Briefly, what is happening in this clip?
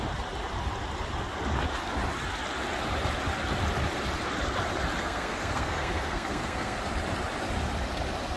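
Creek water rushing steadily over rocks.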